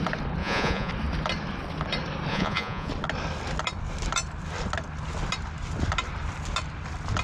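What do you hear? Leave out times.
Footsteps tramping through wet marsh grass and mud, with a steady low rushing and many irregular sharp clicks and knocks.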